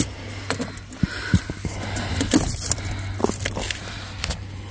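Scattered light clicks and taps of hands handling a fish and a tape measure on a rubber mat, the sharpest about two and a half seconds in.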